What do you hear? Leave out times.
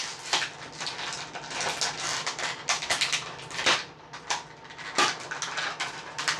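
Clear plastic blister packaging of a toy action figure crinkling and crackling as it is handled and pulled apart by hand, in many quick, irregular bursts.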